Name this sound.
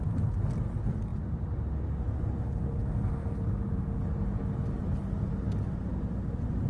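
car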